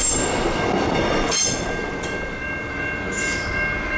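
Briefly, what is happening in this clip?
Electric suburban train running past a level crossing.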